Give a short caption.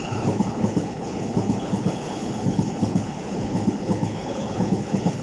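Keikyu New 1000 series electric train running through the station at speed without stopping.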